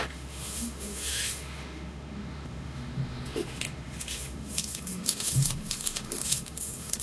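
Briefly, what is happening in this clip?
Crinkly foil wrapper of a chocolate truffle being twisted and peeled open by hand.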